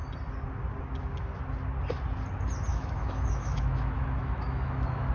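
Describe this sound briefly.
Birds chirping in short series of high descending notes, over a steady low rumble and faint hum.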